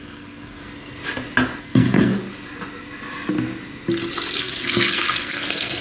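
Chile cooking water, with softened chiles and vegetable pieces, poured from a pot into a plastic blender jar: a steady splashing pour that starts about three and a half seconds in, after a few knocks.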